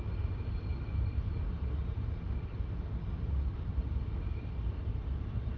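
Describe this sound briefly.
Passenger train running steadily, heard from inside the carriage.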